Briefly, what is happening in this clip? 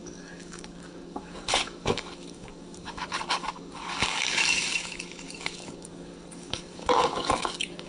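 A person chewing and crunching snack food close to the microphone, in irregular bites with a few louder crunches, over a steady low hum.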